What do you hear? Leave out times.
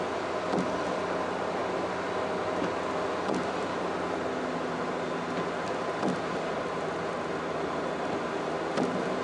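Car driving at highway speed, heard from inside the cabin: steady tyre and road noise with a constant engine and drivetrain hum.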